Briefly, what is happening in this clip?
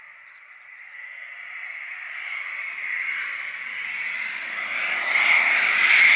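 Eurofighter Typhoon's twin EJ200 turbofan engines on final approach for a touch-and-go: a high whine that grows steadily louder as the jet closes in, becoming loud jet noise as it passes low over the runway.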